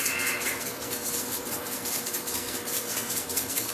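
Pot of soup simmering on a stove: a steady bubbling crackle with a faint steady hum underneath. A brief high squeak sounds right at the start.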